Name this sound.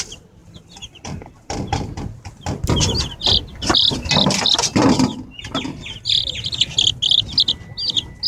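chicken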